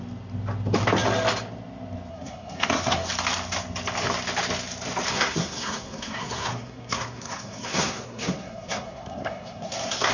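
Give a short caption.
A machine's engine running steadily under repeated bursts of wood cracking, splintering and crashing as a wooden shed is broken up and torn down.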